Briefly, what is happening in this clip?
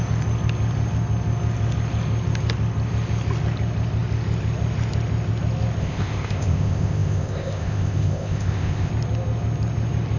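A boat's diesel engine running steadily: a low, even throbbing drone, with a few faint clicks over it.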